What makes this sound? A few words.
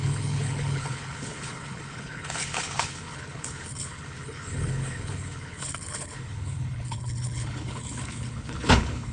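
SUV engine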